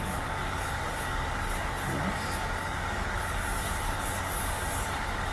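Steady background hiss and low electrical hum of a lecture-room recording, with a thin high whine running through it. A faint, distant voice comes through briefly about one and a half seconds in.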